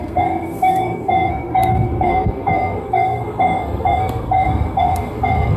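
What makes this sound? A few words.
crossing bell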